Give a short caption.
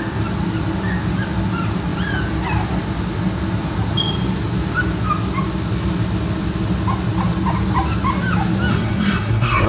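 Two-week-old boxer puppies whimpering and squeaking, many short high cries scattered through, over a steady low hum.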